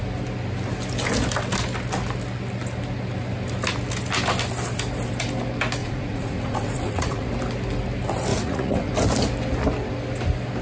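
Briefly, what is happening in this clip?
Latex rubber mold being peeled off a cast statue, with irregular soft crackles and sticky tearing-away sounds coming in clusters. A steady low hum runs underneath.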